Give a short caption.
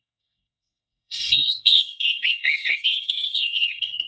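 Oriental magpie-robin (kacer) singing. First come three long phrases of rapid, varied whistled warbling.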